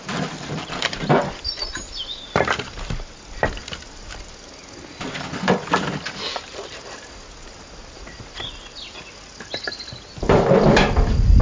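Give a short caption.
Scattered sharp knocks of wood being chopped, about a dozen spread unevenly.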